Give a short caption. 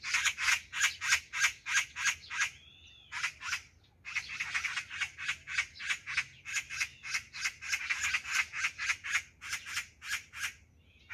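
Several Oriental magpies giving their harsh rattling chatter.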